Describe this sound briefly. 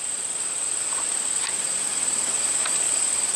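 Steady high-pitched trill of insects in the background, with a few faint clicks.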